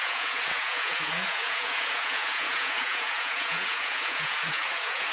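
A large audience applauding steadily, dense clapping with a few faint voices in it.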